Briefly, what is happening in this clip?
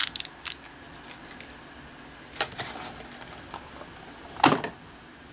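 Small plastic bag crinkling and clicking in the fingers.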